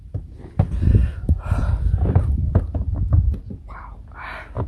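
Handling noise from a handheld camera being moved about: an uneven low rumble with scattered soft thumps and clicks, heaviest in the first half.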